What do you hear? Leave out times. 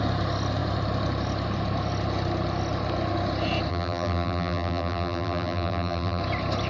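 Tractor engine running steadily under load while it pulls a puddler through a flooded rice paddy, growing gradually fainter as the tractor moves away.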